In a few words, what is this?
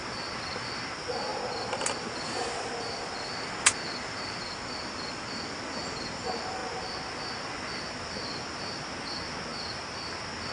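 insects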